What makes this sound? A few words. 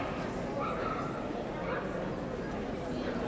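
dog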